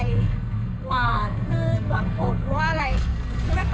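A woman talking over the steady low drone of a longtail boat's engine.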